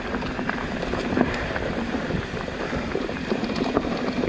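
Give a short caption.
Wind rushing over the microphone with the rattle and crunch of a Scott Ransom full-suspension mountain bike's tyres and frame rolling fast down a dry, leaf-strewn dirt trail.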